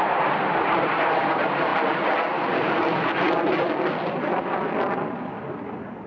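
Jet noise from a Panavia Tornado GR4 and its twin Turbo-Union RB199 turbofans during a display pass: a loud, crackling jet rumble that fades over the last two seconds as the aircraft draws away.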